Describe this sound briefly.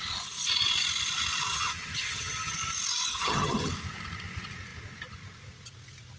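A hand-held turning tool cutting a small wooden bowl blank spinning on a wood lathe: a scraping, rattling cut that comes in passes with short pauses between them.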